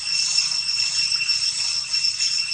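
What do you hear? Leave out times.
Forest insects making a steady, high-pitched drone.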